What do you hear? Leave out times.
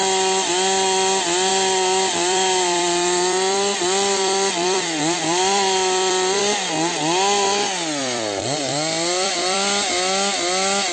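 Stihl two-stroke chainsaw running.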